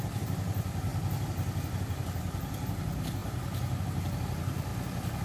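Large cruiser motorcycle engine running at low, steady revs while the bike rolls slowly on its lowered landing-gear wheels, a deep, even pulse with no revving.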